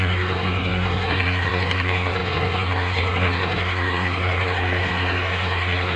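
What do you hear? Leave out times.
Powertrac Euro 55 tractor's diesel engine running steadily under load, pulling a rotavator that churns through wet paddy-field mud.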